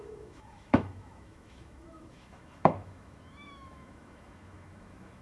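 Two sharp knocks about two seconds apart on a wooden cutting board while a rack of ox ribs is butchered with a long knife. A short, high animal call falls slightly in pitch about three and a half seconds in.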